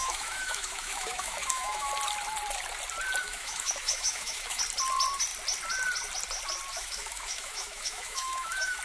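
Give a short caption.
Steady rushing water, with birds chirping over it in short repeated calls and a rapid high-pitched pulsing trill.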